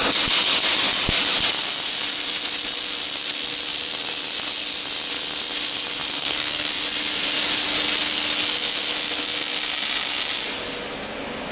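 Automatic wire-feed (MIG) welding arc on a circular-seam welder: a quick run of sharp crackling clicks for the first second and a half as the arc strikes, then a steady hiss while it welds, cutting off suddenly about eleven seconds in. A steady machine hum runs underneath.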